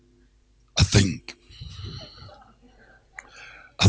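A loud, sudden sneeze into a close microphone about a second in, in two quick bursts, followed by fainter scattered sounds.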